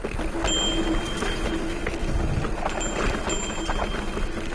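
Electric mountain bike rolling over a rough dirt trail: tyre noise with irregular clicks and knocks from the chain and frame rattling over bumps, under a thin steady whine.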